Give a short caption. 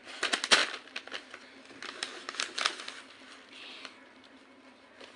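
Paper crinkling and rustling as a paper envelope is handled and cut open with scissors, with runs of quick clicks and snips and a few sharper knocks.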